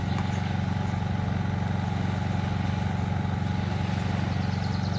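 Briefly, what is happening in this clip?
A steady low motor hum that holds an even pitch throughout.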